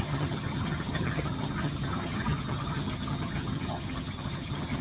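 Chicken broth bubbling steadily in a pot on a wood-fired clay stove, with a few light clicks.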